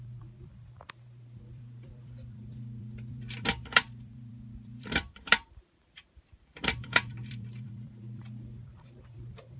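Hampton Bay Kennesaw 42-inch ceiling fan motor giving a steady low electrical buzz, a buzz the owner calls a lot of buzzing noise. In the middle come several sharp clicks in pairs, and the buzz cuts out for about a second before coming back.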